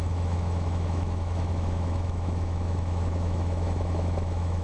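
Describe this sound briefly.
Cessna 150's Continental O-200 four-cylinder engine and propeller running at low taxi power, heard loud from inside the cabin.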